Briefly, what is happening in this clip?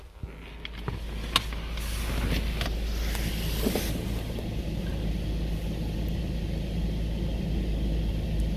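Ryko Radius HT touchless automatic car wash running during its foam cycle, heard from inside the car's cabin: a steady low rumble that grows slowly louder.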